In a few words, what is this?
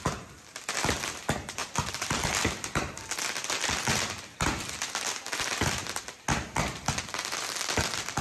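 fireworks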